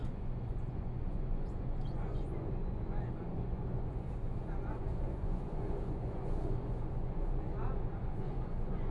Yangpu District, Shanghai - Line 8 (Shanghai Metro)
from Siping Road station to Huangxing Road station, erhu, Binaural recording, Zoom H6+ Soundman OKM II
26 November, ~11:00